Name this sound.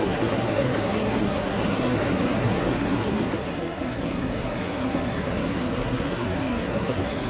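jet engine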